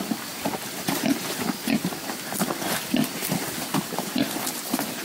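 Domestic pigs giving short, faint grunts at irregular intervals, a second or so apart.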